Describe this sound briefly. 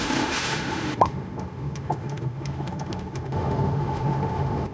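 Car cabin noise while driving: engine and road noise heard from inside the car.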